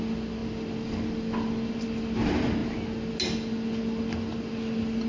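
Steady hum of kitchen equipment, with quiet handling noise of a knife trimming a pork tenderloin on a plastic cutting board and one sharp click about three seconds in.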